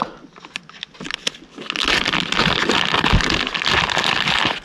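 Clear plastic zip-top bag being pulled open and handled, crinkling. The handling starts faintly with a few ticks, turns to dense crackling from about two seconds in, and a sharp loud crackle comes near the end.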